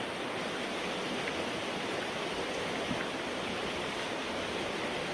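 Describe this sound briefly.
Water rushing steadily through a road culvert pipe, heard from inside the pipe, as the beaver-dam debris that blocked it is pulled out and the flooded pond drains through.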